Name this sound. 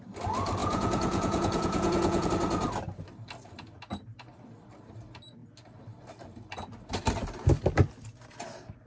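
sewing machine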